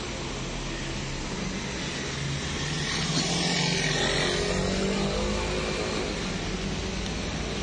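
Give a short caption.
Steady low rumble of road traffic.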